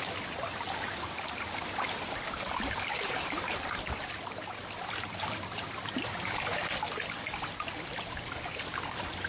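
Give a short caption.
Shallow tidal river water trickling and lapping at the edge of a pebbly bank: a steady wash with scattered small splashy clicks.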